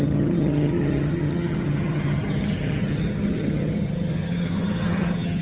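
Road traffic with motorbikes and cars passing, under a steady engine hum whose pitch shifts about two and a half seconds in.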